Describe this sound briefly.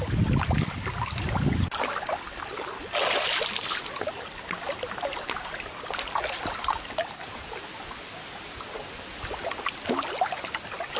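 Shallow water lapping and trickling.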